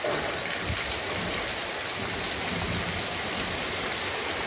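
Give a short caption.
Heavy rain falling steadily on a wet cobblestone street, an even hiss with rainwater running over the stones.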